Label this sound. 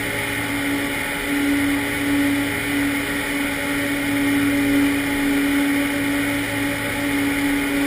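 ice resurfacer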